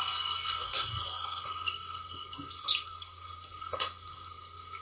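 Sliced onions and whole spices frying in oil in a pressure cooker pot while being sautéed until brown: a soft sizzle with scattered small pops and ticks. A steel spatula stirs briefly at the start, then the sound dies down to a faint sizzle.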